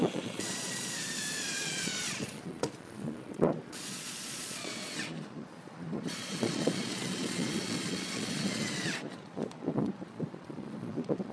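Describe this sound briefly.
Cordless power screwdriver running in four separate bursts as it turns screws in an aircraft access panel, its motor whine dropping in pitch during each run.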